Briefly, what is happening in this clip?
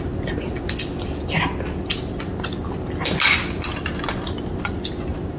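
A person eating: chewing, with scattered sharp clicks and clinks of a spoon against bowls and plates.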